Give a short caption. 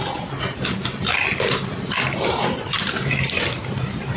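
Snap-off utility knife blade shaving a bar of re-molded, pressed soap crumbs: a quick irregular run of short, quiet crunchy scrapes as flakes break away.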